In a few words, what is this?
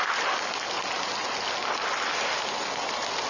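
shower head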